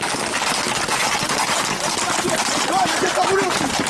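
Hooves of a tight group of Camargue horses clattering on an asphalt road, a dense run of sharp knocks, with crowd voices calling out over it from about three seconds in.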